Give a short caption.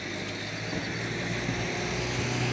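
A motor vehicle going by.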